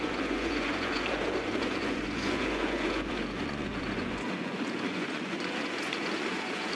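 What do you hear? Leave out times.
Mountain bike tyres rolling fast on a dirt and gravel road on a long downhill: a steady rumbling noise.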